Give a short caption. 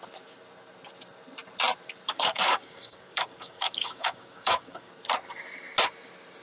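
Paper and a sliding paper trimmer being handled: a run of sharp clicks and taps as the cardstock is set against the trimmer's rail, with a few short swishes of the trimmer blade slicing through the paper.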